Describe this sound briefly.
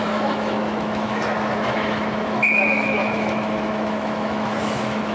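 Indoor ice rink ambience during a hockey game: a steady low hum under skating noise and indistinct voices.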